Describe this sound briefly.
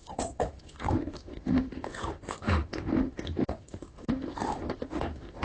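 Close-up chewing and biting of a crumbly white block.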